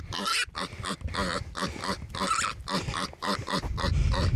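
Young feral hog, caught and held by hand, squealing in quick repeated bursts. A low rumble on the microphone builds near the end.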